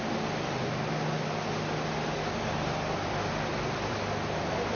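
A small passenger boat's engine running steadily, a low hum over a broad rush of water and wind. The hum shifts a little lower about halfway through.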